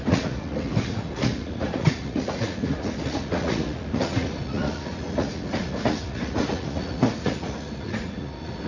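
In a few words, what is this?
train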